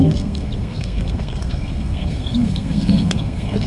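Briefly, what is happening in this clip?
Cats crunching dry kibble, a patter of small clicks.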